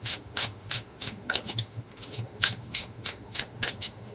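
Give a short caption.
A deck of oracle cards being shuffled by hand.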